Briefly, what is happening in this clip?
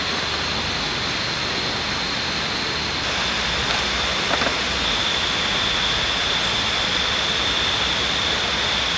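Steady rushing of water. A thin, high, steady tone sits over it and shifts in pitch a few times. A few short, sharp clicks are heard.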